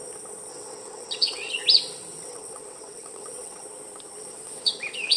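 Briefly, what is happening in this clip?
Wild songbirds calling.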